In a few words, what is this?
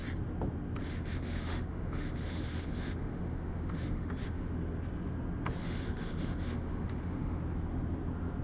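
paint marker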